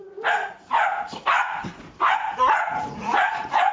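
Cavalier King Charles Spaniels play-barking in a rapid series of short, sharp barks, about two a second, while roughhousing together.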